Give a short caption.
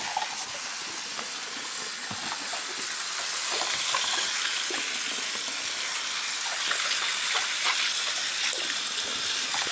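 Tap water running into a full sink while hands swish and rinse the plastic cyclone and filter parts of a Dyson V6 vacuum, with small splashes and light plastic knocks.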